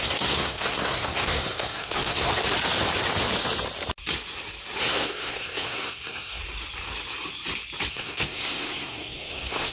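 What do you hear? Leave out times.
Weeds and dry leaves rustling and crackling as they are cut with a machete and pulled by hand among pineapple plants.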